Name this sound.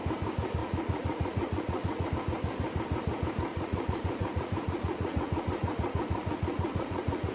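engine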